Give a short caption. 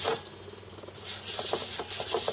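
HobbyKing micro linear servo with a 4x12 mm motor, driven back and forth.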